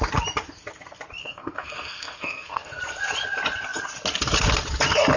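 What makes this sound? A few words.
dove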